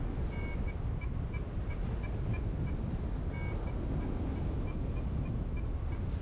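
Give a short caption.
Paragliding variometer (XC Tracer Maxx) beeping in a quick series of short tones that shift in pitch: the climb tone, a sign the glider is rising in lift.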